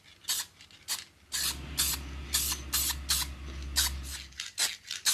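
Aerosol spray can of top-coat paint sprayed in many short bursts of hiss in quick succession.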